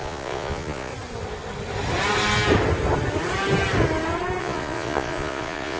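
RC model aerobatic plane's contra-rotating propellers and motor buzzing in flight, the pitch rising and falling. It grows louder about one and a half seconds in as the plane passes closest, then eases off.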